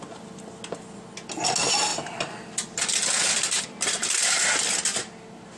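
Aluminium foil lining a baking tray crinkling in three bursts as it is bent and folded down by hand.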